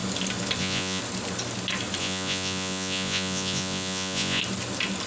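Breaded mozzarella sticks deep-frying in hot canola oil in a stainless steel pot: a steady sizzle with frequent sharp crackles and pops.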